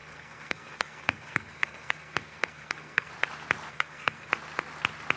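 One person clapping hands close to a microphone: a long run of sharp, evenly spaced claps, about four a second, starting about half a second in.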